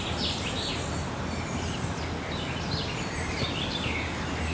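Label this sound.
bird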